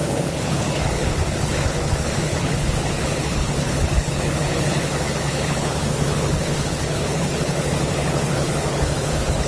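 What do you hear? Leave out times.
Flame-spray powder coating gun running: a steady rush of burning gas and blown powder with a low hum beneath.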